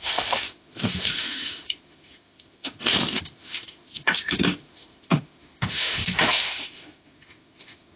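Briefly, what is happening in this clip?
Cardboard shipping case handled with nitrile-gloved hands: slid, turned over and set down on a tabletop mat, giving repeated short bursts of scraping and rubbing with a few sharp knocks among them.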